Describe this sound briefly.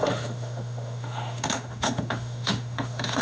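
Irregular clicks and knocks as hands handle the hoses and plastic housing around a chainsaw's carburetor, over a steady low hum.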